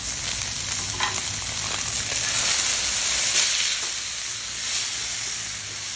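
Beef chuck steak and New York strip steak searing in oil in a hot pan: a steady sizzle with fine crackling as the crust forms.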